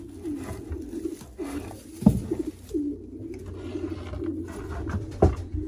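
Racing pigeons cooing continuously in the loft, with two sharp knocks about two seconds in and near the end.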